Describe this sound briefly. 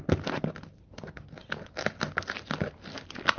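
Scissors cutting open packaging, with tape and plastic crinkling and tearing.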